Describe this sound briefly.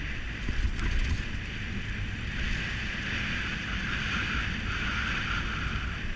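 Hardtail mountain bike rolling fast downhill over a dry-leaf-covered dirt trail: steady hiss of the tyres through the leaves over a low wind rumble on the action camera's microphone.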